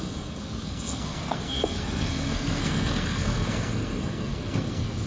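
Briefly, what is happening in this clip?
Light metal clicks and clinks as Maruti Suzuki Alto 800 starter motor parts are handled and fitted together on a workbench.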